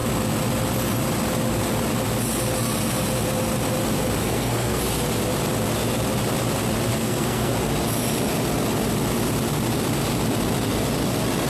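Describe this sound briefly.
Kintetsu 50000 series Shimakaze electric train standing at the platform, its onboard equipment and air-conditioning running with a loud, steady drone and hum and a thin high whine.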